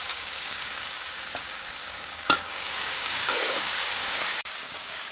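Shallots, garlic and chili sizzling in a hot metal wok as fish sauce, sugar and oyster sauce are stirred in with a spatula. The spatula clinks sharply on the wok once about two seconds in, the sizzle grows louder for the next couple of seconds as the sauce is stirred, then drops suddenly near the end.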